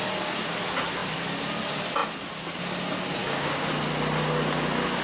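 Chicken deep-frying in a fryer basket, the oil sizzling in a steady hiss that comes up just after the start. Two sharp clicks sound about a half and one and a half seconds in, and a low steady hum runs beneath from about halfway.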